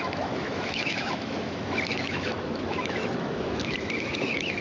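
Steady rush of wind and sea surf, with a few short, higher-pitched scratchy sounds about every second or two.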